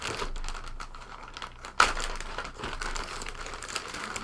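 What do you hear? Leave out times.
Thin plastic bag rustling and crinkling as hands rummage in it and pull an item out.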